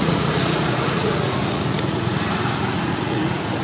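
Steady background noise with a low rumble, no distinct sound event.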